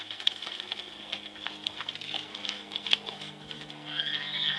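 Open-air horse show arena ambience as horses walk: scattered light knocks over a steady high buzz and a low hum, with a brief high-pitched call near the end that rises and then holds.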